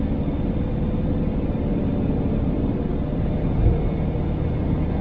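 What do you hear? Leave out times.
Camper van driving at a steady speed, heard from inside the cab: a constant low rumble of engine and tyre noise.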